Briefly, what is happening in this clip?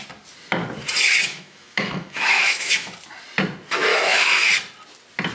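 Metal bench hand plane taking shavings off a sipo mahogany board.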